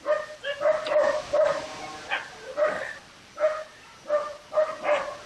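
An animal calling over and over in short, pitched yelps, about a dozen of them at uneven intervals, some in quick pairs.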